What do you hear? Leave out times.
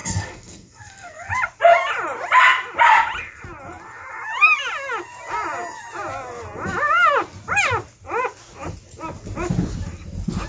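Two-day-old puppies squealing and whimpering as they nurse: a string of thin, high squeaks that rise and fall in pitch.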